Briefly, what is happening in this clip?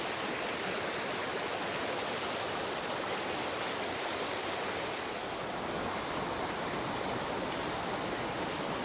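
Mountain stream water rushing steadily over rocks, a dense continuous roar of flowing water. Its tone shifts slightly a couple of times.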